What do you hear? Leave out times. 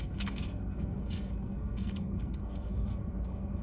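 A person chewing a mouthful of fried chicken sandwich and handling its paper wrapper, with scattered short crackles and clicks, over a steady low hum inside a car's cabin.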